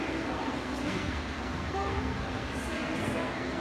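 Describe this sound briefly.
Indistinct voices over a steady low hum and rumble.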